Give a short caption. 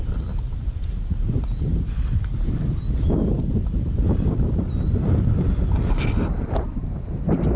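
Wind buffeting the camera's microphone: a loud, low rumble that swells and eases in uneven gusts.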